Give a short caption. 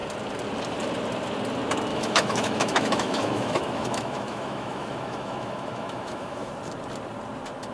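Cabin noise of an Alfa Romeo 159 with the 1.9 JTDM four-cylinder turbodiesel under way.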